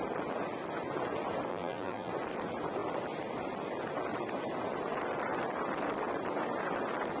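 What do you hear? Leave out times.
Steady rush of wind on the microphone mixed with tyre noise from a Gotway Tesla electric unicycle rolling along asphalt at speed, with no sudden events.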